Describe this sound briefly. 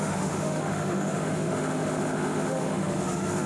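Engine on a fishing boat running steadily: an even, unchanging low drone.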